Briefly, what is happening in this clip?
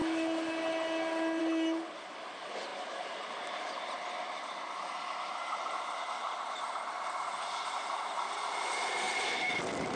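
Indian Railways EMU local trains passing on a double line.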